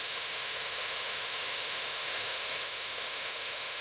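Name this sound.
sizzling wine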